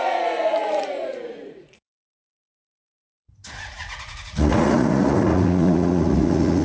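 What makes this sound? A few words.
car engine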